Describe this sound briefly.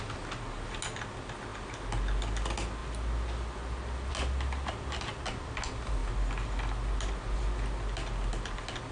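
Small screwdriver undoing the screws of a Toshiba Satellite A300 laptop's hard-drive bay cover: scattered light clicks and ticks of the driver and screws against the plastic case, with a low rumble in two stretches.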